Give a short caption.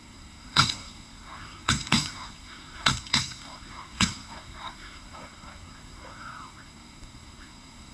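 A flock of Canada geese honking.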